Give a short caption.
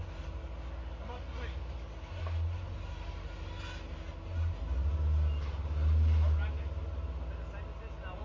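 Jeep-bodied rock crawler's engine running and revving in uneven surges as it works its way up a boulder ledge, with voices talking in the background.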